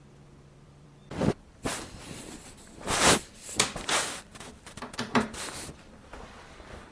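A USB cable being handled and its plug pushed into a USB-A port on an EcoFlow River 2 Pro power station: a run of rustles, scrapes and clicks, loudest in the middle.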